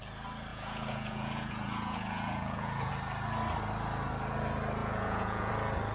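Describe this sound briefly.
Gasoline pressure washer's small engine running steadily, with no water spraying.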